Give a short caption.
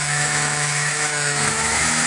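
Handheld angle grinder with a cutting disc cutting through a 5 mm acrylic sheet, the motor running steadily over a gritty hiss.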